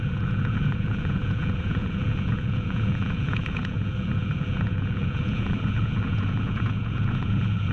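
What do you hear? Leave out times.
Honda VTX 1300's V-twin engine running steadily as the motorcycle is ridden at street speed.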